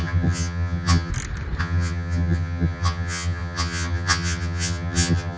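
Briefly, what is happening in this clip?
Socket ratchet wrench clicking in short, irregular strokes as it turns an engine's belt-tension adjusting bolt, with a few metal tool clinks.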